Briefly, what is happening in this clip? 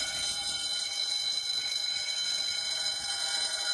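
Wheelock MB-24-G10 motor bell, an outdoor fire alarm bell, ringing continuously and loudly as the building's fire alarm sounds.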